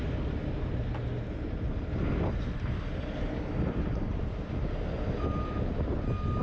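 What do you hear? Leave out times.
Heavy diesel truck engine running.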